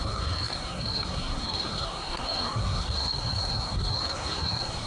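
Field insects chirping in a steady, high-pitched pulsing trill, with wind rumbling on the microphone underneath.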